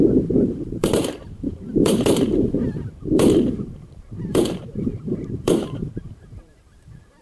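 A flock of geese honking overhead, then six shotgun shots at roughly one-second intervals, two of them in quick succession about two seconds in, each with a short echo. The honking dies away after the last shot.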